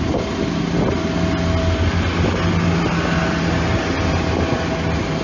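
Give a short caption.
Steady engine drone with a constant thin whine above it, and wind rumbling on the microphone.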